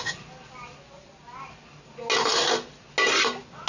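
A metal spoon scraping and clinking against a ceramic plate of fried rice, in three short scrapes in the second half, the first the longest.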